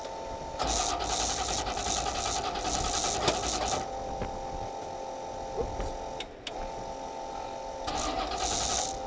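Starter cranking the stalled engine of a Formula Offroad buggy, trying to restart it. It runs steadily, with a short break a little past the middle before cranking resumes.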